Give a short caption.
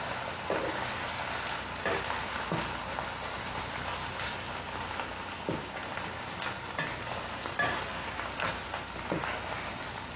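A spatula stirring bulgur and lentil pilaf in a frying pan: irregular scrapes and taps against the pan over a faint steady sizzle.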